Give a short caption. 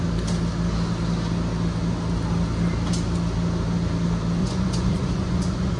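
Room tone: a steady low hum, with a few faint light clicks scattered through it.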